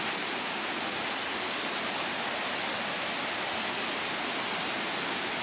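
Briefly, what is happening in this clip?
Mountain stream rushing and splashing over rocks and small cascades, a steady, even rush of water.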